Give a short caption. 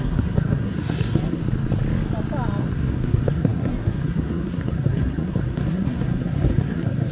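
Trials motorcycle engine running off-road.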